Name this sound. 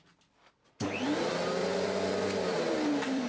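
vacuum cleaner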